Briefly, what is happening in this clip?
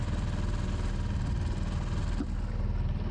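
Boat engine running steadily at trolling speed, a loud low hum.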